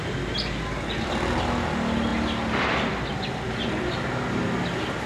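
Outdoor background noise: a steady low rumble with scattered faint, short high chirps, and a brief hiss swelling and fading near the middle.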